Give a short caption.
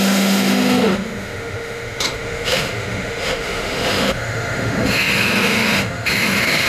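Wood lathe turning a cherry-wood blank while a hand-held turning tool cuts into it: a rough scraping hiss over a steady hum.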